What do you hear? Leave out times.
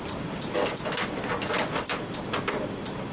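Irregular clicks and rustling of cables and plastic being handled as a cable connector is worked into the back of a wall-mounted TV.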